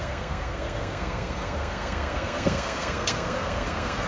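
Steady low rumble of road traffic passing nearby.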